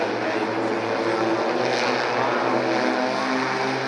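Pivotal electric VTOL aircraft flying overhead: the steady many-toned drone of its eight electric-motor propellers, with the pitch bending a little about halfway through.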